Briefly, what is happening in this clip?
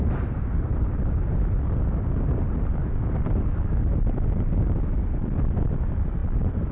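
Strong wind buffeting the camera microphone with a loud, steady rumble, over the surf of a stormy sea.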